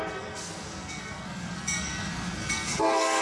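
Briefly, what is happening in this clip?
CSX locomotive 415's Nathan K5LA five-chime air horn sounding a series of eight long and short blasts for the grade crossing, over the steady rumble of the approaching intermodal train.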